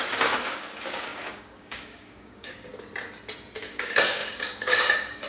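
Ice cubes rattling as they are grabbed by hand from a freezer and dropped into a clear plastic cup: rustling first, then a quick run of clicks and clinks in the second half.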